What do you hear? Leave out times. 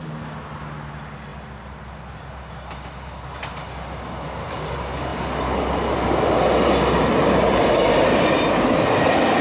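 Passenger train rolling over a level crossing.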